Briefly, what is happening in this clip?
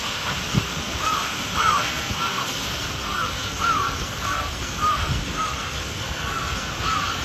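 Cheetah chirping.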